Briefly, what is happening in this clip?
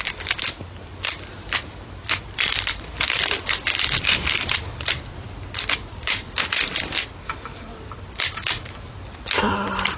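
Plastic 3x3 speed cube being turned fast: rapid, irregular clicking of the layers snapping round in quick runs with short pauses between.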